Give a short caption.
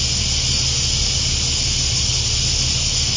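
Steady wind on the microphone: a low rumble with an even hiss above it, unchanging throughout.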